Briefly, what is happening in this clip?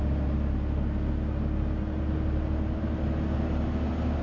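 Volvo B7TL double-decker bus running on the move, heard from inside the bus: its six-cylinder diesel rumbles under a steady whine from the engine cooling fan, loud like a hoover.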